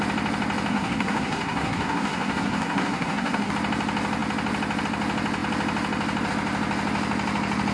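Yanmar TF120M single-cylinder diesel engine running steadily, belt-driving a generator head, its firing pulses even and rapid at an unchanging speed.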